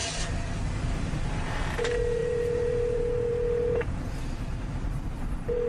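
Telephone ringing tone of an outgoing call: a steady beep about two seconds long, then another starting near the end, over a low steady rumble of a car cabin.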